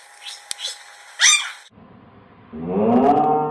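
A white cockatoo flapping on a man's hand gives one short, sharp squawk about one and a half seconds in. Near the end a man's voice lets out a loud, drawn-out exclamation.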